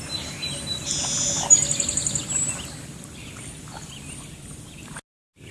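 Songbirds singing: a few high whistled notes, then a quick high trill about one and a half seconds in, over faint outdoor ambience. The sound drops out briefly about four and a half seconds in.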